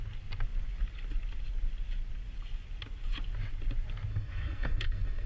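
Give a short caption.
Low wind rumble on the microphone, with scattered light clicks and rustles as a seagull is held and handled in a plastic kayak.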